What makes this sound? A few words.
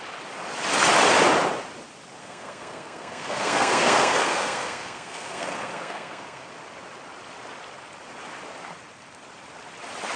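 ocean waves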